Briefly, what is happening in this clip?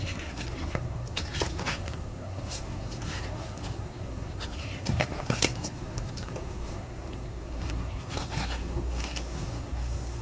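Glossy photobook pages being handled and turned: irregular short, crisp paper rustles and flips, over a low steady background rumble.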